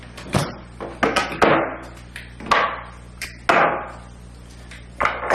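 Irregular hard knocks and clicks, about eight in all, some ringing briefly: a plywood-and-glass contact print frame being lifted out of a UV exposure box and its clamps undone.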